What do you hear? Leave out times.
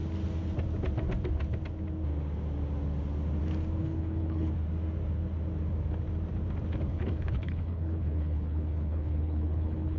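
Kubota SVL75-2 compact track loader's diesel engine running steadily under load while it carries, dumps and pushes dirt over a culvert pipe. The engine's pitch steps up and down a few times, with scattered clanks and rattles from the tracks and bucket.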